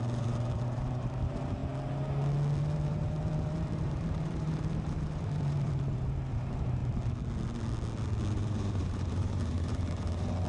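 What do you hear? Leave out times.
Motorcycle engine heard from on board while riding. Its note climbs and drops again several times as the rider opens and closes the throttle through the bends, over steady wind and road noise.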